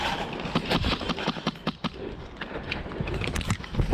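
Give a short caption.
Rustling footsteps.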